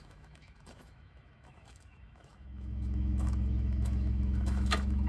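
Ford F-150 pickup engine idling steadily, setting in about two and a half seconds in after a quieter stretch. A few light clicks sound over it near the end.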